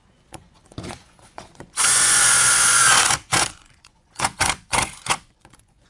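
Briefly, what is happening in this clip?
Power drill driving a self-drilling screw into the running board's end cap.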